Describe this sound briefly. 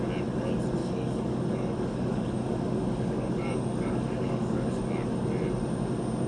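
Steady engine and tyre noise heard from inside a vehicle's cab while driving at highway speed, an even rumble with hiss that holds level throughout.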